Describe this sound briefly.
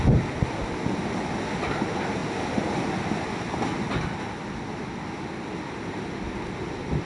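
Hurricane-force wind and heavy rain making a steady rushing roar.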